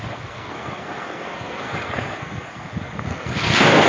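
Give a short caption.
Wind on a phone microphone over gentle surf washing onto a sandy shore.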